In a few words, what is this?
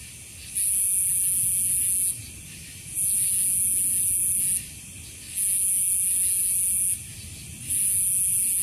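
insect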